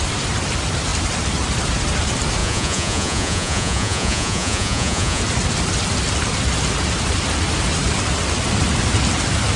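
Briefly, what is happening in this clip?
Steady rain falling.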